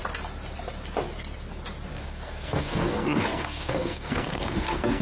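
Scuffle heard through a police body camera: clothing rubbing and brushing against the microphone, with scattered knocks, as officers grapple with a man. It grows louder about two seconds in.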